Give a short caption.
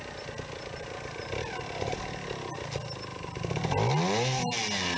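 Trials motorcycle engine running and revving in quick blips, the pitch rising and falling as the bike is worked over logs.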